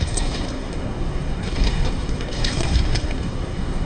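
A hooked fish splashing and thrashing at the surface beside a kayak as it is pulled in on the line, in a few short splashy bursts: one right at the start, and two more a bit under two seconds and about three seconds in.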